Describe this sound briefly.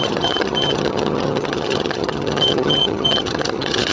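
Road and engine noise inside a moving car.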